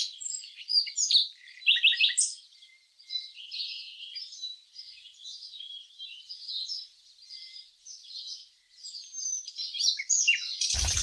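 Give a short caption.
Small birds chirping and twittering in many short calls.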